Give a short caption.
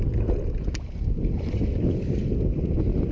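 Wind buffeting the action camera's microphone in a loud, continuous low rumble over choppy water, with a few sharp clicks.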